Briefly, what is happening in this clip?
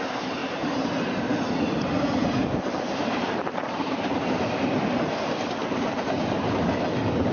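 Double-stack intermodal freight train, its container-laden well cars rolling past close by with a steady rumble and irregular clacking of wheels over the rail.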